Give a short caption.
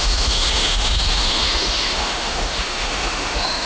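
Outdoor ambience.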